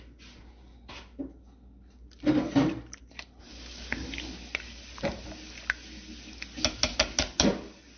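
A spoon stirring through a pot of cooking pinto beans, scraping and clicking against the pot, with a denser run of clicks near the end. A steady faint hiss sets in about three and a half seconds in.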